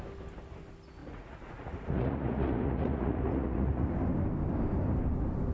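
Thunder with steady rain: a loud, deep rumble of thunder sets in about two seconds in and keeps rolling, over the hiss of the rain.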